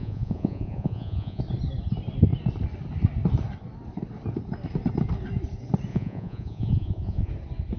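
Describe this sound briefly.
Horses cantering on a sand arena: a continuous run of dull hoofbeats.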